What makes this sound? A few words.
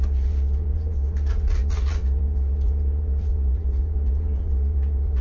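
coverall fabric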